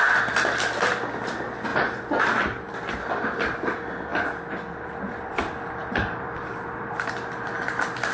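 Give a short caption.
Panini Prizm hockey card packs being torn open and the cards handled and sorted by hand.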